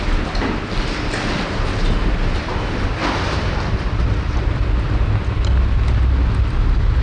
mettmann, talstraße, einkaufscenter, rolltreppe
in einkaufspassage, morgens, leere kleine rolltreppe
soundmap nrw: social ambiences/ listen to the people - in & outdoor nearfield recordings